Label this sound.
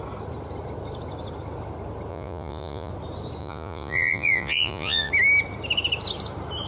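blackbird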